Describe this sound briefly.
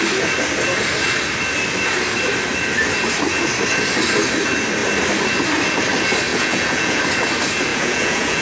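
Loaded coal hopper cars rolling past close by.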